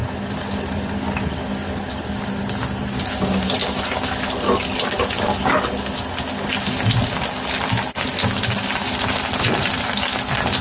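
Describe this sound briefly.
Battered chicken pieces deep-frying in hot oil in a pan.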